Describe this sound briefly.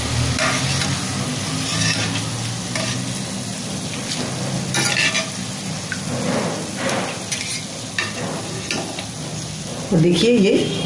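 Boondi (gram-flour drops) frying in hot oil with a steady sizzle. A metal slotted ladle and a wire skimmer scrape and tap against the pan again and again as the fried boondi is scooped out.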